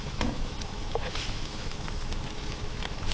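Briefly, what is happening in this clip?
Venison, bacon and vegetables sizzling in a Dutch oven over a campfire as they are stirred.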